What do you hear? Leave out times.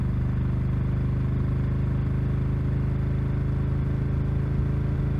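Ducati Scrambler 1100's air-cooled L-twin engine through a Termignoni exhaust, running steadily while the bike cruises.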